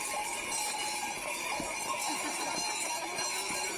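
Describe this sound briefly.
Many small bells on the harnesses of a procession of decorated horses jingling continuously, the 'chagu-chagu' sound. The dry clop of horseshoes on the paved road is mixed in.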